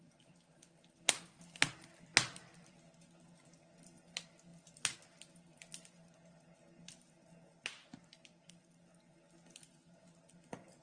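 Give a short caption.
Wood fire crackling.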